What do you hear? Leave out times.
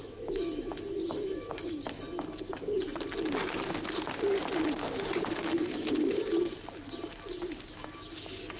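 Pigeons cooing steadily.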